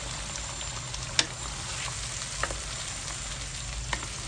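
Blended onion, garlic and ginger paste frying in hot oil in a wok, a steady sizzle as it is stirred with a wooden spatula, with a few sharp clicks now and then.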